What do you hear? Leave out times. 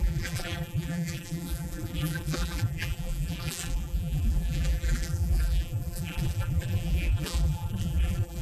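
Les Vampires oracle cards being handled one at a time, stiff cards sliding off a stack and set down.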